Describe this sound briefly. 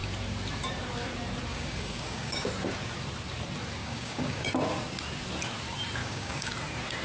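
Eating sounds at a table: a steady low hiss with a few light clicks and taps of fingers and utensils against a plate as fried chicken is pulled apart.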